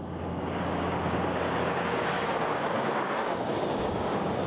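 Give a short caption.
Heavy diesel road-train trucks. First a distant prime mover's engine pulls steadily, its note stepping with gear changes.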